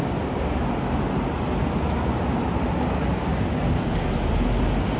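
Road traffic at a busy city junction: cars and vans passing in a steady wash of engine and tyre noise, with a deeper rumble building about four seconds in.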